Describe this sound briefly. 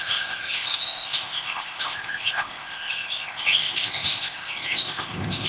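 A group of budgerigars chattering continuously, a dense warbling mix of short chirps and squeaks, with occasional wing flutters.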